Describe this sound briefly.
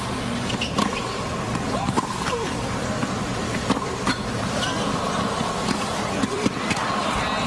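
Tennis rally on a hard court.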